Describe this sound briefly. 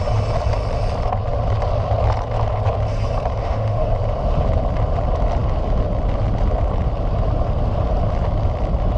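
Steady rushing and rumbling of a mountain bike rolling along a dirt road: knobby tyres on the packed earth and gravel, with wind blowing across a handlebar-mounted camera's microphone.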